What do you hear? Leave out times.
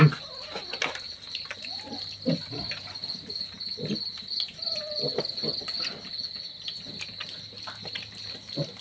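Piglets eating mash from a plastic bowl: small chewing and snuffling clicks.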